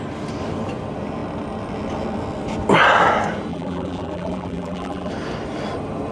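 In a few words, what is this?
breath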